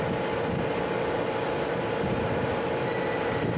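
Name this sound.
background noise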